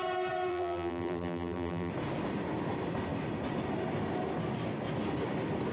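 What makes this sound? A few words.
freight train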